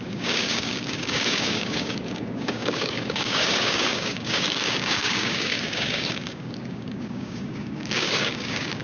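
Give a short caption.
A paper bag rustling and crinkling in several bursts as it is rummaged through.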